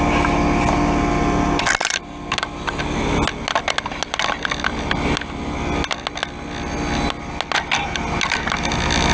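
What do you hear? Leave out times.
Carrier Comfort Series heat pump outdoor unit running in defrost mode, a steady compressor hum with fixed tones.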